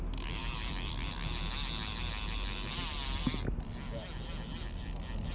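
Boat motor running steadily, with a hiss that starts about half a second in and cuts off sharply about three and a half seconds in.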